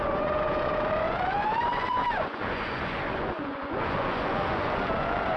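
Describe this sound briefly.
Brushless motors and propellers of an FPV race quadcopter (EMAX 2205 motors on a 3-cell battery) whining, their pitch rising and falling with the throttle.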